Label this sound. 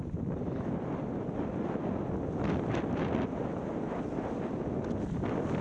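skiing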